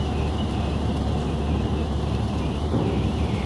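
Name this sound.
vehicle engine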